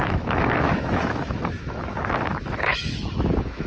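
Strong gusty wind buffeting a phone's microphone: a loud, uneven rumble that swells and dips with the gusts.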